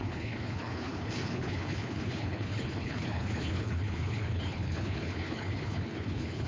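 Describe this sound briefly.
Double-stack intermodal freight train rolling slowly past over a grade crossing: a steady rumble of wheels and cars on the rails, with some clickety-clack.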